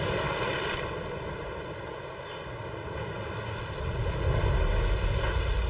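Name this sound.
ocean waves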